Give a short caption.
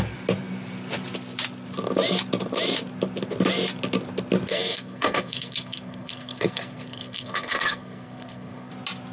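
Irregular clicks, scrapes and clinks of a thin metal pick and small parts against a Makita M693D 12V impact driver's metal hammer case and plastic housing as it is taken apart by hand.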